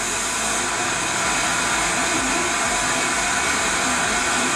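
Loud, steady static hiss from the speaker of an amplifier on the repair bench, with no programme playing.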